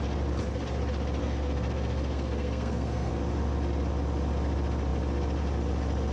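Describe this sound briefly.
Compact tractor engine running steadily while the front-mounted snowblower is worked up and down on the hydraulics.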